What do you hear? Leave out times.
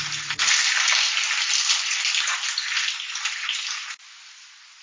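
Potato slices and pieces of half-dried pollock sizzling and crackling in hot oil in a frying pan.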